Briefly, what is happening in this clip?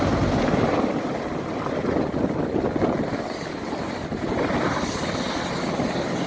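AH-64D Apache attack helicopter lifting off and flying away.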